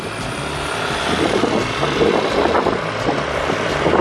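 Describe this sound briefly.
Motorcycle engine running while riding, with wind buffeting the microphone.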